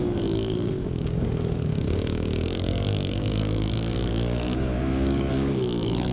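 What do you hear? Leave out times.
Kawasaki KLX110's small air-cooled four-stroke single-cylinder engine being ridden hard, heard from on the bike. It revs steadily, and its pitch climbs and drops again and again as the throttle is worked.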